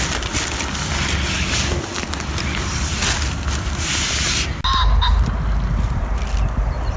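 Thin plastic bag crinkling and rustling as moss is handled in it. About five seconds in, two short bird chirps, with a low rumble underneath.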